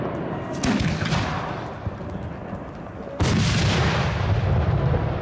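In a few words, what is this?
fireworks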